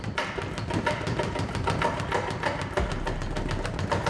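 Speed bag being punched in a fast rhythm, rebounding off its round platform: a rapid, slightly uneven run of sharp thuds, several a second.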